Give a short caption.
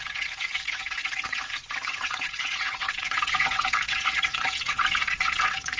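Chicken deep-frying in hot oil.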